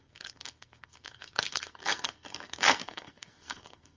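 Foil wrapper of a Panini Optic basketball card pack torn open and crinkled by hand: an irregular run of sharp crackling rustles, loudest near three seconds in.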